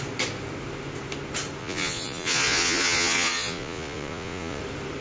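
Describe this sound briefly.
Bakery work noise: scattered knocks and clatter of tools over a steady low machine hum.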